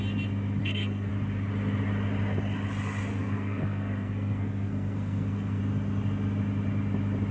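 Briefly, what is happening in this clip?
Steady engine drone of a Tata Magic shared van, heard from inside its passenger cabin as it drives along the highway, with road and wind hiss on top.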